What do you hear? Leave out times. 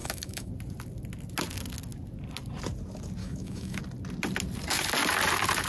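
Thin ice cracking and crunching under boots stepping slowly over it, with sharp cracks and several longer crackling crunches.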